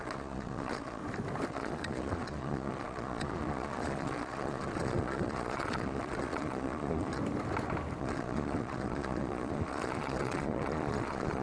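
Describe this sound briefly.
Giant Talon 3 hardtail mountain bike being ridden on a dirt trail: steady tyre and ride noise with sharp knocks and rattles now and then, and wind buffeting the microphone.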